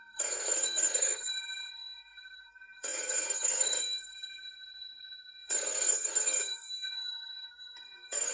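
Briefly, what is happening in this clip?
Bells of a 1960s GPO 706 rotary dial telephone ringing for an incoming call.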